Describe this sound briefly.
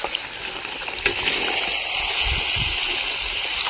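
Kadhai chicken sizzling steadily in a large iron kadhai over a wood fire, with a wooden spatula scraping and stirring through it now and then.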